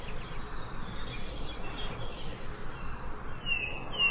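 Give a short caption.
Wild birds chirping and calling.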